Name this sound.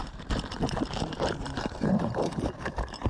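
dog eating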